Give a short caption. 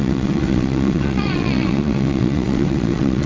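Steady cabin roar inside a Boeing 767-322ER descending on approach with flaps extended: engine and airflow noise, deep and even, heard from a window seat over the wing.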